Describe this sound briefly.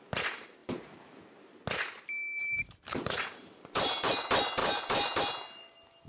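A shot-timer beep.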